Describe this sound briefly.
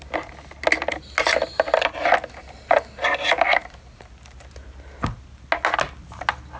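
Handling noise of a power pack's mains cord being unwound and its plastic plug knocking about.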